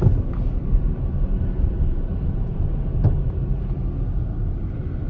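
Steady low rumble of a car's engine and tyres heard from inside the cabin as it drives slowly down a street, with a couple of faint clicks.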